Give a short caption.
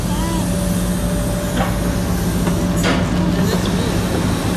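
Heavy diesel machinery of a tree-removal crew running steadily, a knuckleboom log loader and crane truck, heard from inside a car as a low, even hum and rumble.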